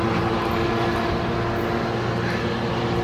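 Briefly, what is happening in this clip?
Bilevel passenger rail cars rolling past and pulling away: a steady rumble of wheels on track and moving cars.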